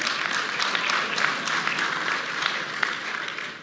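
Audience applauding, many hands clapping in a dense patter that eases slightly near the end.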